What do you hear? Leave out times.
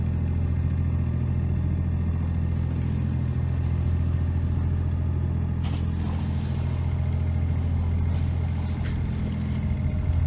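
Boat engine running steadily, a deep even drone, as the boat motors slowly over the water.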